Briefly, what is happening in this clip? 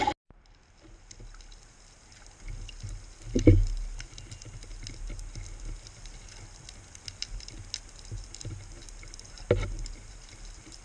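Underwater sound through a speargun-mounted camera's housing: a low rumble with scattered faint clicks and crackles.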